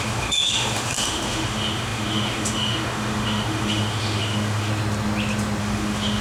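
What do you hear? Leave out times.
House sparrows chirping at a seed feeder, many short chirps overlapping throughout, over a steady low hum.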